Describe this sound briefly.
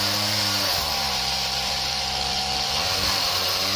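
Chainsaw engine running at full throttle while ripping a lengthwise slab cut through an ash log in an Alaskan chainsaw mill. Its pitch sags and recovers again and again as the chain loads up in the wood.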